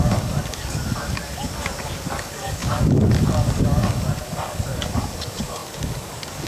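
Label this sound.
horse hooves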